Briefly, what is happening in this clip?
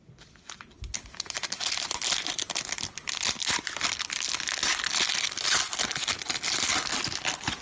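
A sealed foil hobby pack of 2017 Panini Contenders Draft Picks football cards being torn open by hand, its wrapper crinkling with many sharp crackles.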